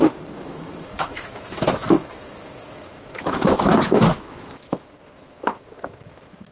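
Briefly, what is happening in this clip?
Cat moving in and against a cardboard box.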